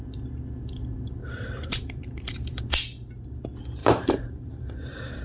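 Hand wire stripper gripping and stripping the insulation off a 20-gauge wire: three sharp clicks about a second apart, the middle one followed by a short rasp.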